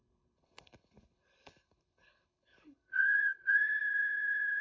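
Steam locomotive whistle: a short blast, then a long steady blast held for about two seconds, preceded by a few faint clicks.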